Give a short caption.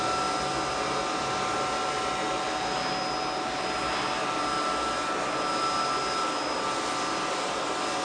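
OMXE 21 V cordless electric air blower running steadily, a motor and fan whine over rushing air, as its nozzle blows dust off a laptop keyboard.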